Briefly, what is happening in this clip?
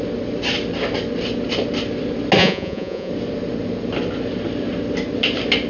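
A metal mesh strainer knocking and clanking against a stainless stockpot and a trash can while spent mash grain is dumped and more is scooped up. There are a few separate knocks.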